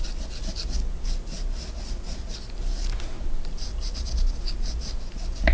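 Tim Holtz watercolor pencil scratching over embossed watercolor paper in short repeated coloring strokes, a few a second.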